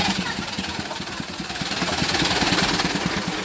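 Mitsubishi Fuso Colt Diesel truck's four-cylinder diesel engine running steadily at low revs, with a rapid, even beat.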